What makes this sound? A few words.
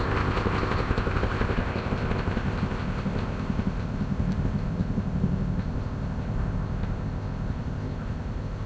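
vehicle engine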